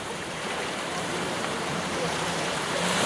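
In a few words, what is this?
sea waves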